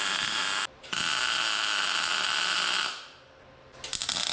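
MIG welder arc buzzing as tack welds are laid on steel under argon-CO2 shielding gas. It is cut off briefly just under a second in, runs steadily for about two seconds, stops for about a second, and strikes up again near the end.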